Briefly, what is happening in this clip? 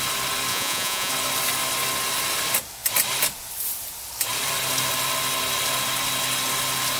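ATV's electric winch motor running with a steady whine while the cable is paid out.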